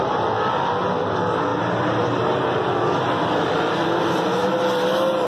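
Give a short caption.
A field of winged sprint cars racing on a dirt oval: many V8 engines running at once in a loud, continuous blare. Their pitches rise and fall as cars go through the turns.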